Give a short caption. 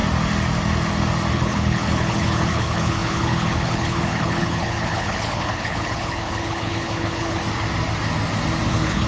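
Diesel engine of a CAT 950M wheel loader running under load while its Larue snowblower attachment throws snow.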